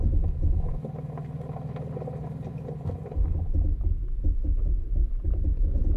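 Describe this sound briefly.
A 2020 Toyota 4Runner TRD Pro's 4.0-litre V6 running as it drives a rocky gravel off-road track.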